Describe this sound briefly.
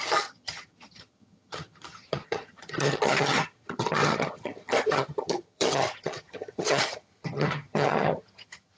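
A Panini Certified hockey card box and its packs being opened by hand: cardboard and pack wrappers tearing and crinkling in irregular bursts.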